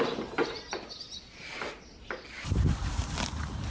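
A series of short knocks and scuffs about every half second, then from near three seconds in a steady low rumble of wind on the microphone.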